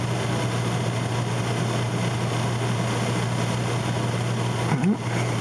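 Steady background hum with an even hiss, like a running fan or air conditioner, with no distinct events on top.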